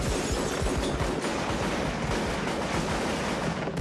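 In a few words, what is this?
gunfire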